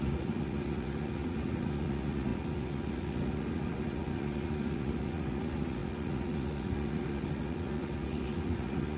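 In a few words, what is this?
hum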